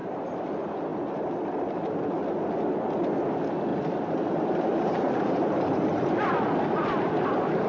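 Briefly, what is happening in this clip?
Film soundtrack of a chariot race.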